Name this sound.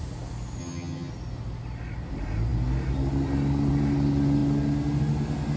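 diesel train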